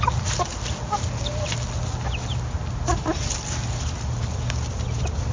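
Young Buff and Lavender Orpington chickens giving scattered short clucks while foraging.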